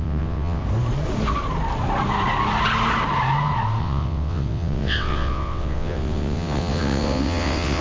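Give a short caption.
Car engine heard from inside the cabin while driving: the engine note dips.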